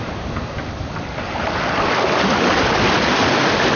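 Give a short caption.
Small waves washing up on a sandy beach.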